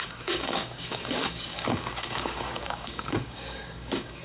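Wet, very sticky and stretchy slime being squeezed and pulled apart in the hands, giving about half a dozen irregular sticky pops and squelches.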